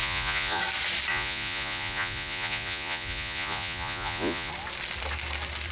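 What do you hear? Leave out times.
Garlic fried rice sizzling steadily in a wok while a wooden spatula and a metal turner stir and scrape it, with scattered clicks of the utensils against the pan.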